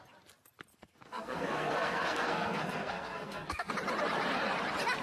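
A short, fairly quiet moment with a few clicks, then a burst of laughter from several people that starts about a second in and carries on.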